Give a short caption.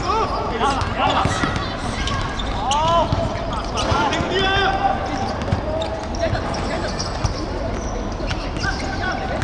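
Football players shouting and calling to each other across the pitch, with scattered sharp thuds of the ball being kicked and bouncing on the hard court surface.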